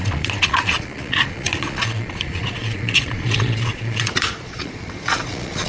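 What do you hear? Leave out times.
Irregular small clicks and taps of hands working a Honda CD 70's headlight shell and wiring, pushing bullet connectors and handling wires.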